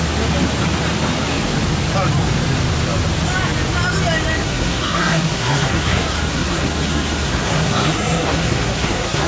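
Sightseeing bus driving, heard from inside the cabin: a steady low engine hum under even road and tyre noise.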